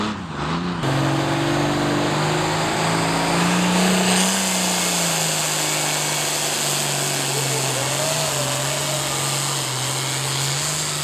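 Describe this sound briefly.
Modified diesel pulling-tractor engine running hard at high revs under load as it drags a weight sled. The engine note wavers throughout.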